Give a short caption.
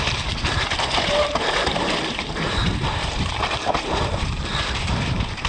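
Mountain bike riding down a muddy, snowy trail: tyre noise through mud and snow, with the bike knocking and rattling over bumps.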